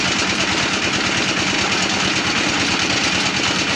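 Homemade rock crusher running under load, breaking up stones with a steady, fast, even rattle and clatter.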